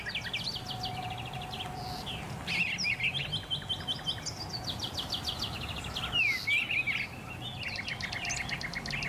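Several caged songbirds chirping and trilling at once, in fast runs of high repeated notes and quick up-and-down whistles that overlap throughout.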